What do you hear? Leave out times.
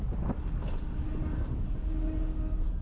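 Van driving, heard from inside the cabin: steady low rumble of the engine and tyres.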